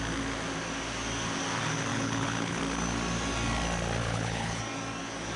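Minicopter Diabolo 600 electric RC helicopter in 3D flight: the 600-class main rotor beats and the motor whines steadily, the blade noise swelling and easing as the model manoeuvres.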